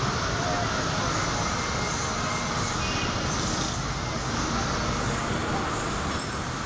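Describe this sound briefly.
Steady roar of heavy, slow-moving city traffic.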